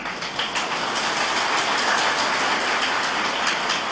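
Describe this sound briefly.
Audience applause.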